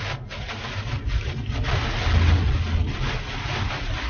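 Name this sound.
wind and rain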